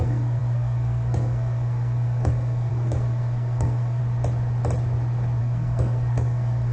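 Computer mouse clicking about a dozen times at irregular intervals over a steady low electrical hum.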